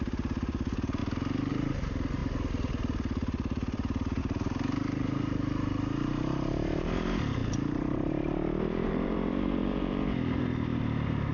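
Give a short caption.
A vehicle engine running continuously, its pitch rising and falling as it speeds up and eases off.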